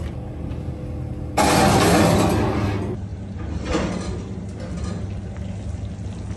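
A sudden loud scrape and clatter of kitchenware about one and a half seconds in, fading over a second or so, then a lighter knock near four seconds.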